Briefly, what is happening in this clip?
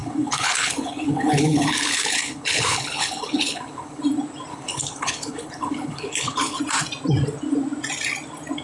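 Scattered soft rustles and sticky, wet squishing of a wild giant honeybee (Apis dorsata) comb being handled on its branch, with a few sharp clicks among them.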